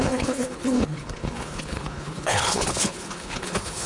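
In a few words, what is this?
bee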